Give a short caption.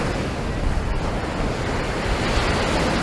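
Sea surf breaking on sand and rocks, a steady rush of waves, with wind buffeting the microphone.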